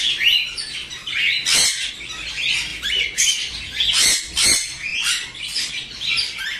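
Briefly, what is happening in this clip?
Cockatiels calling non-stop, a dense stream of shrill chirps and squawks.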